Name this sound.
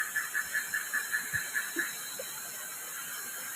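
animal call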